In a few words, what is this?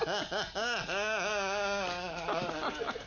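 laughter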